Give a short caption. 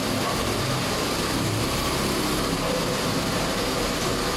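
Steady mechanical hum and hiss with a low drone and no distinct events.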